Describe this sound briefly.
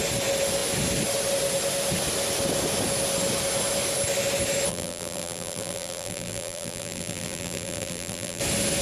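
Steady jet-turbine noise, a rushing sound with a constant mid-pitched whine and a faint high whistle that hold the same pitch.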